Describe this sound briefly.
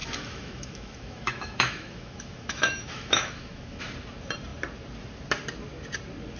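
Metal chopsticks and stainless steel tableware clicking and clinking against a stone soup pot and small side dishes: a scattered run of sharp taps.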